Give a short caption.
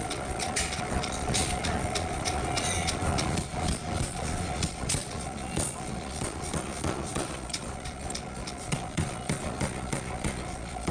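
Mechanical power hammer forging a red-hot iron hammer blank held in tongs: its ram strikes in irregular runs of quick blows with short gaps, over a steady machine hum.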